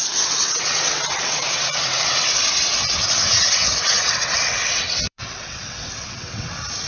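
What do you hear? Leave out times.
Engines of several radio-controlled model warbirds flying past in formation, their pitch sliding up and down as they pass.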